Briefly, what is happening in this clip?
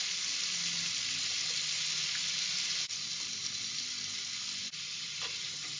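Spice-marinated chicken pieces sizzling steadily in hot oil in a frying pan on high heat, with a spatula moving the pieces about.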